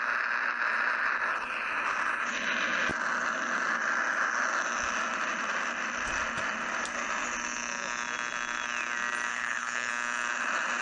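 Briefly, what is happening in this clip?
Radio static between stations.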